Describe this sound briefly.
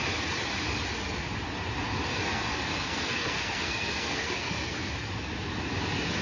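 Electric trains passing through a station on the main line at speed.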